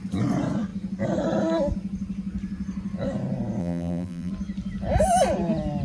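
Goats calling during kidding: four drawn-out bleats and groans, one of them low-pitched, the loudest and highest about five seconds in. A steady low pulsing hum runs underneath.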